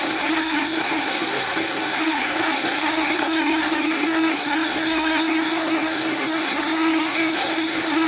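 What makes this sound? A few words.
blender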